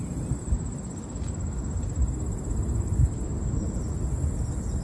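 Outdoor lakeside ambience: a steady high, evenly pulsing insect trill over a low, uneven rumble, with a few soft knocks.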